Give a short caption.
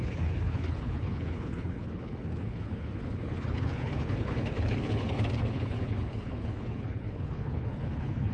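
MacNeil soft-touch tunnel car wash at work, heard from inside the car's cabin: water spray washing over the windshield and body over a steady low rumble.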